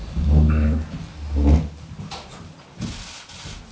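A chair pushed back and scraping twice on the floor as a person stands up from a table. The scrapes come about half a second in and just before two seconds, the second short and loud, followed by a brief rustle about three seconds in.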